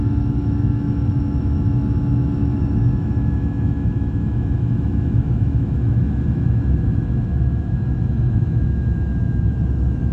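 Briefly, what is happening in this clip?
Cabin noise of a Boeing 737-800 in its climb after takeoff, heard from a window seat beside the CFM56-7B engine: a steady, loud rumble and rush with several thin whining engine tones that drift slowly lower in pitch.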